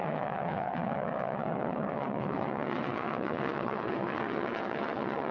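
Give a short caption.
Panavia Tornado IDS jet flying past, its twin RB199 afterburning turbofans loud, the noise sweeping in pitch as it passes.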